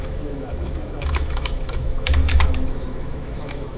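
Computer keyboard keys pressed in two quick clusters of clicks, about a second in and again past the middle, each with a dull thud from the desk.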